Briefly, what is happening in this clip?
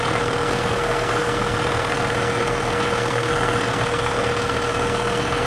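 Tractor engine running steadily.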